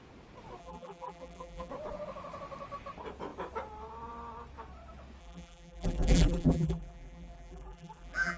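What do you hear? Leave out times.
A flock of hens clucking continually as they crowd around.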